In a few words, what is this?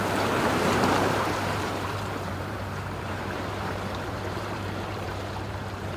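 lake waves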